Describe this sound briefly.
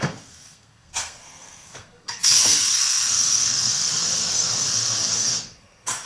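Pneumatic screen-printing machine for PP bags cycling: a few sharp clicks and knocks.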